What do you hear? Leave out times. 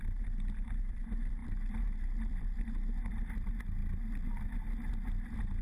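Loud, steady rumble of wind and vibration on a handlebar-mounted action camera while a mountain bike rolls its knobby tyres over a dirt and gravel track.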